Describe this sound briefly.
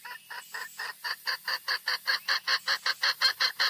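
Junglefowl lure call.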